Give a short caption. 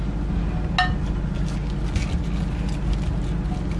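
Light taps of cut potato and onion pieces being set down in a pan.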